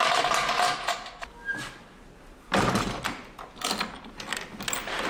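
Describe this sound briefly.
Kitchen work clatter: repeated wooden knocks and clacks with rubbing and scraping, much of it from stacked wooden rice-cake steamer frames knocking together as they are handled.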